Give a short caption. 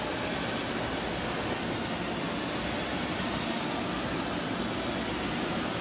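Steady, even noise of factory machinery running on a shop floor, constant in level throughout.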